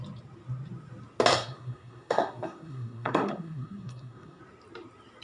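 Washed rice tipped from a steel vessel into an aluminium pressure cooker of tomato masala and water, with three sharp metal clanks about a second apart as the vessel knocks against the cooker.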